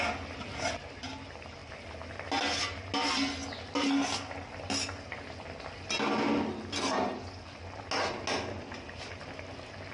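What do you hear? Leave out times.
Flat metal spatula scraping and knocking against a metal kadhai while stirring fish pieces into curry gravy.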